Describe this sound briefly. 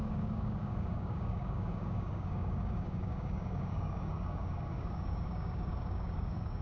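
Kirovets K-700 tractor's diesel engine running steadily while driving, with its newly fitted turbocharger giving a high whistle that falls, rises again.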